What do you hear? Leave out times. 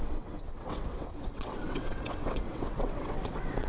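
Close-up chewing and biting of boiled dumplings: wet mouth sounds with many irregular sharp clicks, over a low steady hum.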